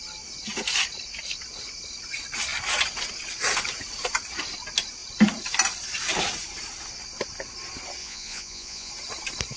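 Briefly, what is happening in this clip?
Steady high-pitched chorus of insects, with scattered soft clicks and rustles throughout.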